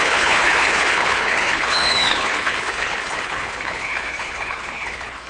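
Concert audience applauding, played back from a mono vinyl LP of a live recording, dying away gradually. A short high whistle from the crowd falls in pitch about one and a half seconds in.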